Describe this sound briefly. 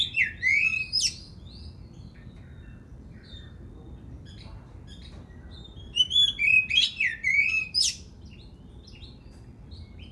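An oriental magpie-robin singing in bouts of quick, varied whistled phrases with sweeping notes.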